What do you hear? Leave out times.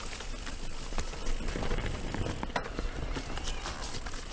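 Electric mountain bike ridden fast along a dirt singletrack: continuous tyre noise and a low rumble, with frequent short rattles and clicks as the bike goes over bumps.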